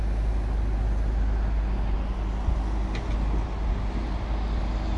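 Steady low outdoor rumble with no clear single source, and a faint short high note about three seconds in.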